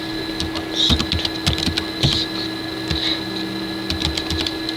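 Typing on a computer keyboard: a quick run of key clicks about a second in, then a few scattered taps, over a steady faint electrical hum and whine.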